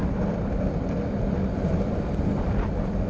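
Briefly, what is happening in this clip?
Heavy, steady wind rush buffeting a camera microphone at downhill speed.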